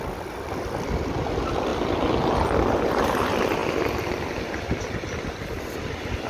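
A freight train hauled by a Siemens Vectron electric locomotive passing by: the steady rolling noise of the locomotive and its wagons swells to its loudest about two and a half seconds in, then eases off.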